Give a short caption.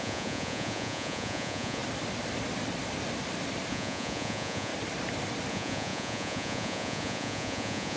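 Steady, loud rushing of a broad waterfall pouring over a rock ledge into a churning river pool, an even hiss with no break.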